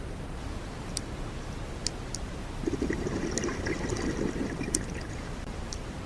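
Scuba diver's regulator exhaust: a gurgling burst of exhaled bubbles from about three to five seconds in, over a steady low underwater rumble, with a few sharp clicks.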